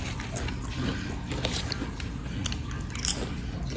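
A person chewing and crunching a mouthful of sub sandwich topped with crushed nacho-cheese tortilla chips, with many small sharp crunches scattered through the chewing.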